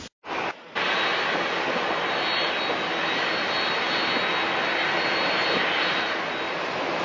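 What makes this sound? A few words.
wind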